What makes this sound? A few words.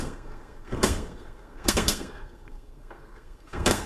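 motorcycle kick-starter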